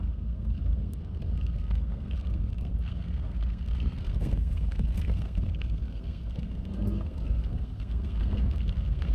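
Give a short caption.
Wind buffeting the microphone of a camera riding along on a moving bicycle: a loud, steady low rumble, with the odd click and knock from the ride over the path.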